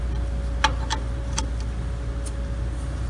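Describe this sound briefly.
Steady low machine-shop hum, with a few scattered light metallic clicks as a hex key is worked in the socket-head cap screws of a lathe taper attachment to loosen them.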